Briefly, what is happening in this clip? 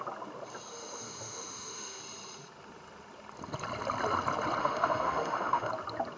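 A scuba diver's breathing through a regulator underwater.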